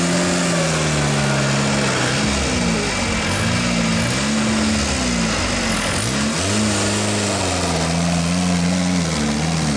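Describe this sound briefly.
Off-road buggy's engine revving hard through deep mud, its pitch rising and falling over and over.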